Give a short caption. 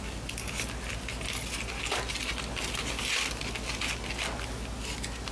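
Small steel roller chain from a Scott Bonnar 45 cylinder mower clinking and rattling in the hands, with irregular light metallic clicks as its split link is worked apart.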